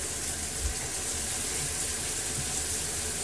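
Shower running at full pressure: water spraying hard from a dual shower head, its flow restrictor removed, onto tile, a steady hiss with a low rumble. A dull thump about half a second in and a short sharp click near the end.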